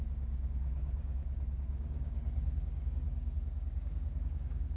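The two-cylinder air-cooled diesel of an old Władimirec tractor running steadily, heard from inside its cab as the tractor drives.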